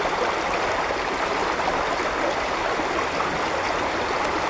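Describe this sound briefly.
Shallow spring snowmelt brook babbling steadily as it runs over its stony bed.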